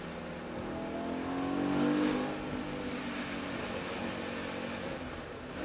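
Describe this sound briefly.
BMW E92 M3's 4.0-litre V8 running through its M Performance Inconel exhaust, heard from outside the car at road speed.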